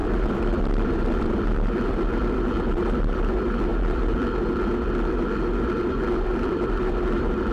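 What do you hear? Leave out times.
Bicycle riding steadily along a paved street: a constant loud rushing hum of wind on the bike-mounted camera's microphone and the tyres rolling on asphalt.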